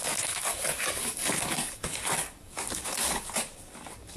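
Crinkling and rustling of small sample packaging as it is handled and opened, with irregular crackles and a couple of louder ones a little past halfway.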